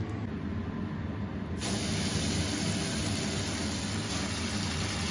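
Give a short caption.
Hot oil sizzling in an aluminium kadai.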